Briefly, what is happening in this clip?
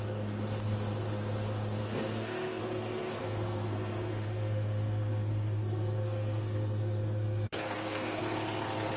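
Handheld thermal fogging machine running, its pulse-jet engine making a loud, steady, low-pitched drone while it blows out thick white fog.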